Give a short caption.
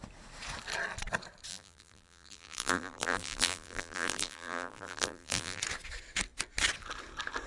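Handling noise from a small handheld camera: irregular rustling, scraping and crackling against the microphone, with occasional sharper knocks.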